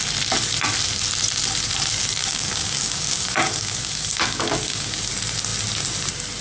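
Chopped vegetables (cauliflower, capsicum, carrot, peanuts) sizzling in oil in a nonstick frying pan, with a plastic spatula scraping and knocking against the pan several times as they are stirred.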